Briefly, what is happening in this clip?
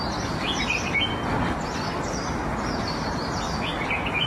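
Small birds chirping on and off over a steady outdoor background hiss.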